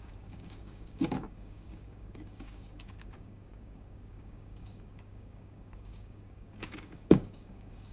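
Small craft tools being handled on a cutting mat: scissors and a hot glue gun give scattered light clicks and taps, with a sharper click about one and a half seconds in. Near the end comes a louder knock as the hot glue gun is set down.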